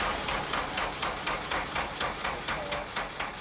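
Acura RSX engine being cranked by its starter on a weak battery, turning over slowly in an even, rapid chug of about five beats a second.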